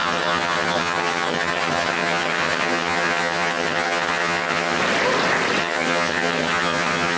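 Theatre audience applauding steadily after a punchline, with the clapping fading slightly near the end.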